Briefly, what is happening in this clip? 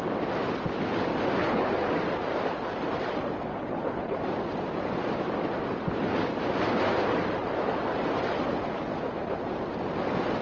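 Sea waves breaking on a shore.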